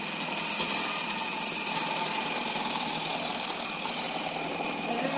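Electric food processor motor running steadily with its shredding disc, making a constant whine while cabbage is shredded; it gets a little louder about one and a half seconds in.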